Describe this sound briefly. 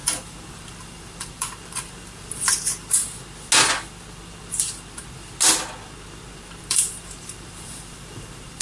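Hard-boiled egg being peeled by hand: shell cracking and coming away in short, irregular crackles and clicks, with a few sharper cracks spread through.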